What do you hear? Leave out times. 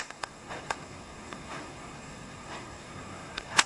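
Small hard plastic parts of a plastic-generation Beyblade clicking and snapping as they are handled and fitted together by hand, in scattered irregular clicks over a steady hiss.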